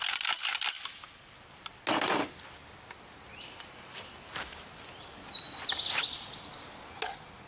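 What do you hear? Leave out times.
Clicks and clacks of an AR-12 semi-auto 12-gauge shotgun being handled and loaded, with shotshells being pushed home.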